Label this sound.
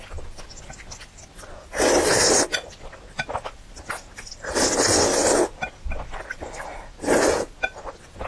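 noodle slurping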